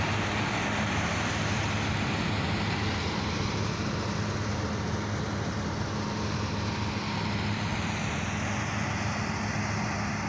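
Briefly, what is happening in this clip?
Crop King combine harvester's engine and machinery running steadily as it drives off across the field. It grows slightly fainter as it moves away.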